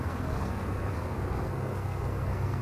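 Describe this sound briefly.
A steady low rumble.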